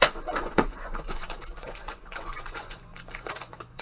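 A sealed trading-card box being opened by gloved hands: its plastic wrap and cardboard crinkling and rustling in a run of quick crackles, busiest in the first second or so.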